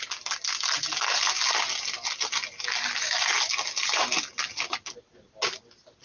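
Foil wrapper of a Panini Mosaic football card pack being torn open and crinkled: a dense run of crackles lasting about five seconds, then a single click near the end.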